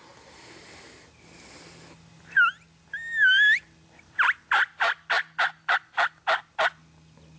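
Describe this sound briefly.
Turkey calling: a few single sharp clucks.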